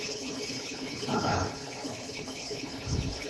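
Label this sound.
boring machine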